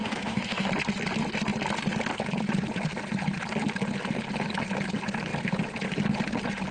Bassin fontaine, plus de débit en ce début d'automne.